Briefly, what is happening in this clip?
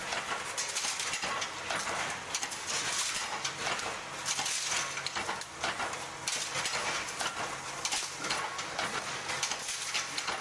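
Aluminium sheet being handled and cut in a power press die for ceiling fan blades: a continuous, irregular clatter of metallic clanks, rattles and knocks.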